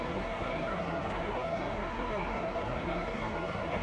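Scania fire truck's diesel engine running steadily at a fire scene's pump and aerial duty, a constant drone with a faint steady whine over it.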